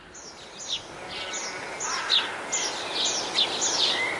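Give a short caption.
Birdsong in open countryside.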